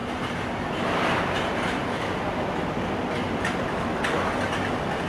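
Hong Kong double-decker electric tram running on its street track: a steady rumble of wheels on rail, with a few sharp clicks about three and a half seconds in.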